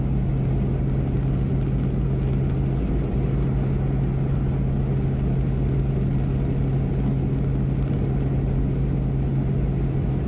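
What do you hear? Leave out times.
Car cruising at a steady highway speed: a steady low hum over constant road and tyre rumble, with no change in pitch.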